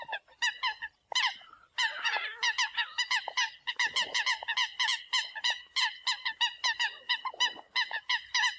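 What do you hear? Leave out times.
Eurasian coots calling.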